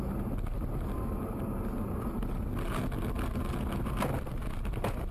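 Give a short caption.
Car noise heard from a dashcam inside the car.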